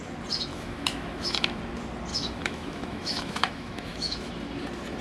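Short high chirps, as of a small bird, repeating about once a second over a steady low hum, with a few light clicks as the fiberglass glove piece is handled.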